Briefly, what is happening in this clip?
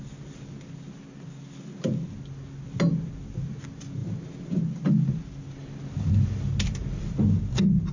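Irregular metal clicks and knocks of locking pliers (vice grips) worked against small screws.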